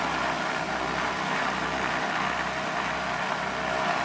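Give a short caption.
The Cessna 310Q's two piston engines running steadily, heard from inside the cockpit.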